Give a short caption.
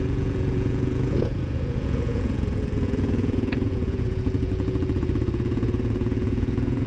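Polaris Sportsman ATV engine running at a steady speed while riding, heard from the rider's seat.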